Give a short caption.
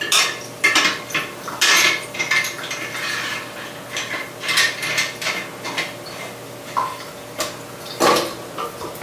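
Irregular sharp metal clinks and clicks as a copper still's column is seated on its pot and the tri-clamp is fastened around the joint.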